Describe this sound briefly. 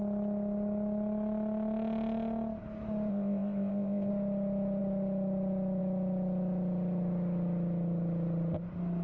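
Lexus IS350's 3.5-litre V6 through an HKS Hi Power cat-back exhaust and Invidia mid-pipe, heard right at the muffler tip while driving: a steady exhaust drone.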